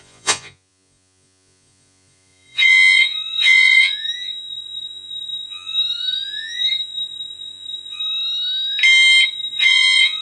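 A pull station is pulled and snaps once with a sharp click. About three seconds later a Pyrotronics MTL multitone horn set to single-stroke chime sounds two quick chime strokes, and repeats the pair about six seconds later: the coded signal for zone 2 in alarm. A steady high-pitched tone and faint rising chirps run under the chimes.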